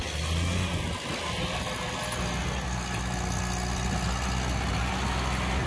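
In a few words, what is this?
tractor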